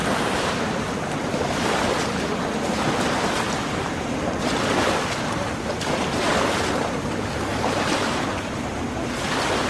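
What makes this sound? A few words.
water splashing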